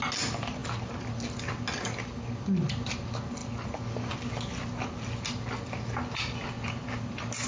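Two people eating bibimbap: chewing and mouth sounds with scattered small clicks and taps of chopsticks and a spoon, over a low steady hum. A short low sound about two and a half seconds in.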